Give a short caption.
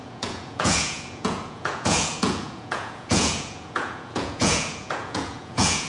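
Punches repeatedly smacking a handheld makiwara board, a sandbag on the mat and a focus pad.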